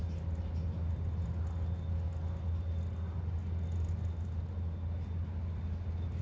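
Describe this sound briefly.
Scania N230UD double-decker bus engine, a 9-litre five-cylinder diesel, heard from inside the passenger saloon as it pulls steadily at road speed.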